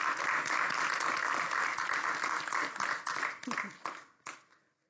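Audience applauding, the clapping thinning out and then cutting off abruptly a little over four seconds in.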